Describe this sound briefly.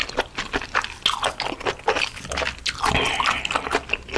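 Close-miked eating of malatang noodles and fresh coriander.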